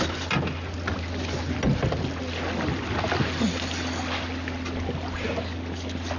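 Steady low hum of a boat motor running, with water noise against the hull and two sharp knocks about half a second and one and a half seconds in.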